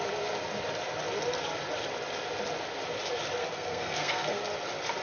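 Curry paste and coconut milk sizzling and bubbling in a stainless steel saucepan as a spoon stirs through it, with a few light clicks of the spoon on the pan.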